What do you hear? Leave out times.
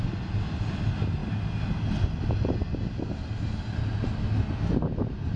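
Empty double-stack well cars of a freight train rolling past: a steady low rumble of steel wheels on the rails.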